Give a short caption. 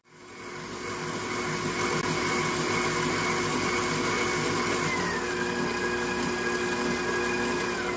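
KitchenAid Professional 6000 HD stand mixer running with its wire whip, churning cream that has just begun to break into butter.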